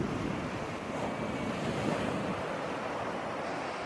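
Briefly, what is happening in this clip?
Pacific Ocean surf breaking and washing up a sandy beach.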